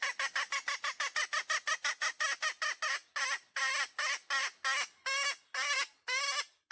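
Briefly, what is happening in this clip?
Junglefowl hen calling: it opens with a rising note.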